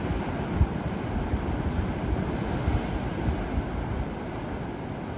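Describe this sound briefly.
Sea surf washing and breaking against dark rocks along a boulder shore, a steady rushing of waves, with wind gusting over the microphone.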